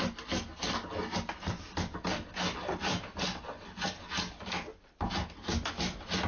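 Drawknife shaving a stick of wood clamped in a shaving horse: quick repeated pull strokes, each a short scraping rasp as a curl of wood peels off, with a brief pause about five seconds in.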